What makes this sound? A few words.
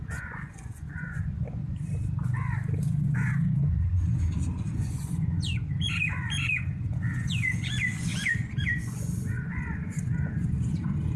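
birds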